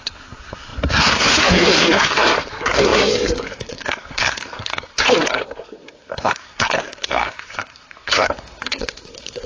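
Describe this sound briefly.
Seawater splashing and bubbling around the camera as a snorkeler goes into the sea from a boat.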